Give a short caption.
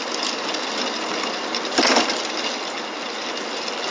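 A solar-powered K'Nex ball machine running, its plastic mechanism giving a faint steady rattle. Three sharp plastic clacks come from the machine.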